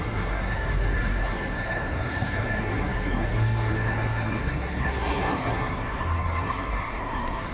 pasio del puerto, Valparaíso, Chile - passage walk, ambience
Valparaiso, passage to the harbour and train station, ambience, short walk
(Sony PCM D50, OKM2)